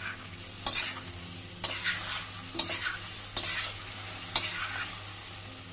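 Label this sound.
stirring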